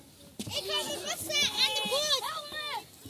Cadzand, Nederlands - Children playing in a boat
During a very sunny sunday afternoon, children playing in a big pirates boat.